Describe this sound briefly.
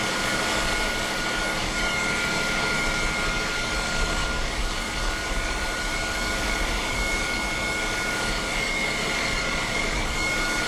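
Mercedes-Benz fire engine running while parked, a steady drone with several high, level whining tones.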